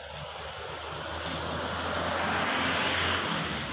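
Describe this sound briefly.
Road traffic going by close: motorcycles and buses passing.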